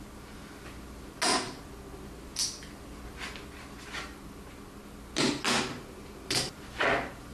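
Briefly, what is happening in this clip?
A poker chip case and red poker chips being handled: about eight separate sharp clacks, some in quick pairs, as the case is opened and a stack of chips is set down on a hard table.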